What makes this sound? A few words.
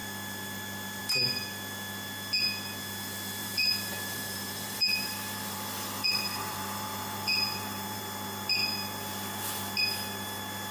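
induction heater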